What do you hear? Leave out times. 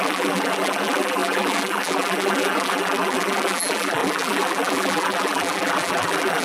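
Mountain stream rushing over rocks, a loud and steady flow of water.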